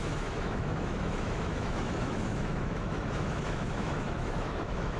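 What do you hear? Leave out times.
Steady running noise heard inside an R160B subway car with Siemens propulsion: wheels rumbling on the rails, unbroken and at an even level.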